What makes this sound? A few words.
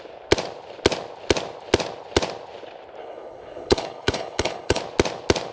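rifle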